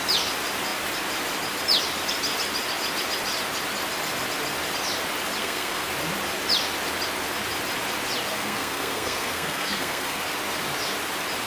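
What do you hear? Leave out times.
Steady rain falling on leafy foliage.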